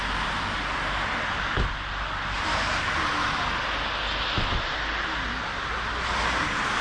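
Steady outdoor background noise with a low rumble, of the kind passing road traffic and wind make. It is broken by a dull thump about two seconds in and two quick thumps a little before the five-second mark.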